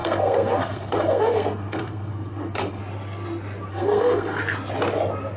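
Steel spoon stirring milk in an aluminium kadhai, scraping and clicking against the pan a couple of times, over a steady low hum. Faint speech-like voices come and go in the background.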